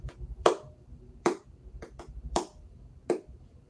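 Irregular sharp clicks at a computer, about ten in four seconds with five louder ones, as the next video is searched for; a faint low hum lies under them.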